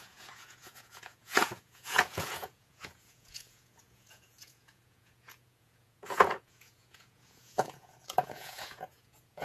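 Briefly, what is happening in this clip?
Cardboard retail box and its insert being handled and opened, and fabric underwear pulled out and unfolded: scattered rustling and scraping, with about five louder brief rustles and knocks.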